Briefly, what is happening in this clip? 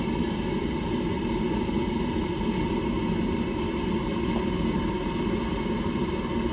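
Steady roaring rumble of a running forge, unchanging in level throughout.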